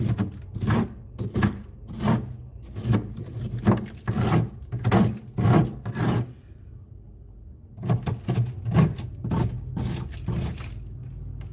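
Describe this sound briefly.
Metal spoon scraping and gouging thick, packed frost off a freezer wall in repeated, uneven strokes.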